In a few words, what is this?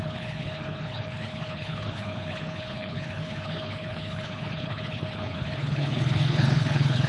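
machine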